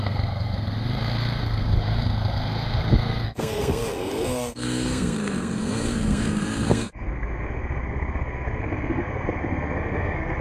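Youth ATV's small engine running and revving, its pitch rising and falling as the quad is ridden on pavement. The sound cuts abruptly a few times, about three, four and seven seconds in.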